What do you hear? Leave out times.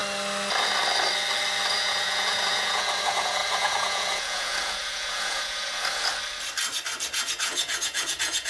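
Small metal lathe machining a copper billet: the motor hums steadily under the scrape and hiss of the tool cutting and drilling. The sound changes abruptly at several cuts.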